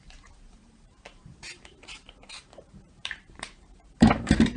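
Pump-mist setting spray (NYX Matte Finish) spritzed at the face: a run of short hissing puffs. Near the end comes a louder handling bump and rustle.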